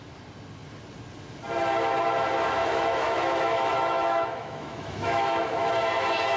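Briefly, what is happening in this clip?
Norfolk Southern diesel freight locomotive sounding its multi-chime horn.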